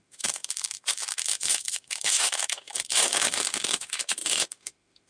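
Foil wrapper of a 2012 Topps football card pack being torn open and crinkled: a dense crackle that starts about half a second in, runs for about four seconds, and stops suddenly.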